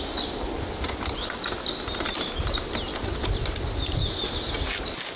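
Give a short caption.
A few sharp clicks and knocks as the metal buckle latches of a hard-shell rooftop tent are handled, with birds chirping in the background.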